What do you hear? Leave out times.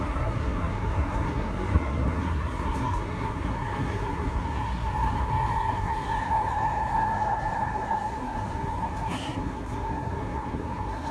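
Cabin running noise of a Sapporo Namboku Line 5000-series rubber-tyred subway train: a steady low rumble with an electric motor whine.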